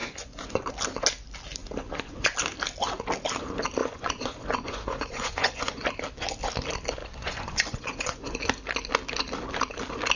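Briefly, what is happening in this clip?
Close-miked biting, crunching and chewing of crispy Honey Combo fried chicken, an irregular run of crackles with a few louder crunches along the way.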